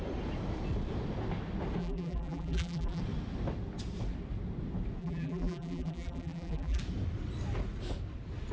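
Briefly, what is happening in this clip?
Electric suburban local train (EMU) running at speed, heard from its open doorway.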